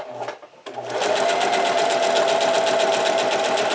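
Singer Heavy Duty electric sewing machine starting up about a second in and stitching through folded paper at a steady speed under its foot pedal. The motor whine holds one pitch over a fast, even rattle of needle strokes.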